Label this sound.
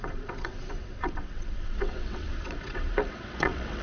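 wind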